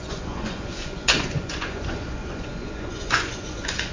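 Small metal hardware and tools handled on a workbench mat: a sharp click about a second in and a lighter one near the end, over faint room noise.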